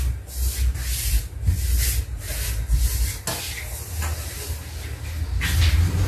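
Hands gathering and pressing a lump of puff pastry dough (détrempe) on a stone countertop: a series of faint, soft rubbing and patting strokes, scraping up the bits stuck to the counter.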